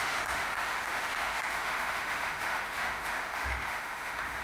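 Audience applauding, a dense patter of claps that slowly fades toward the end.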